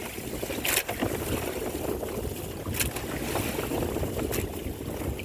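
Wind and sea washing around a small outrigger fishing boat, a steady rushing with low rumble, broken by a few brief sharp knocks or slaps.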